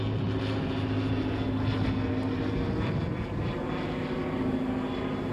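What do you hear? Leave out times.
Single-engine propeller light aircraft flying overhead.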